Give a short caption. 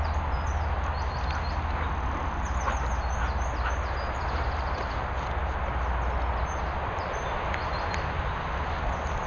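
Wind rumbling on the microphone over a steady hiss of light rain, with a small bird chirping in quick runs of high notes several times in the background.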